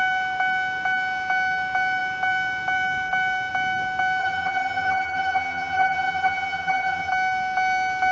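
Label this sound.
crossing bell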